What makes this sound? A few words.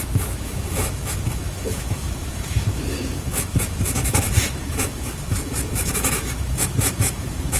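pencil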